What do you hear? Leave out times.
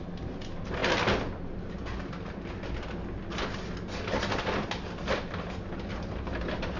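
Kitchen work in a snack-bar kitchen: irregular bouts of clattering and rustling as utensils, dishes and containers are handled.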